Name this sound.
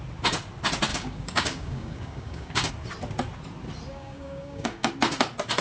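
bamboo tapping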